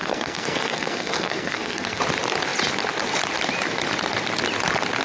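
Rain falling steadily, a constant hiss dotted with many close, sharp drop hits.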